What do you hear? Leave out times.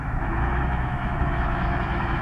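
Massey Ferguson 3085 tractor engine running under load while pulling a seedbed cultivator through soil.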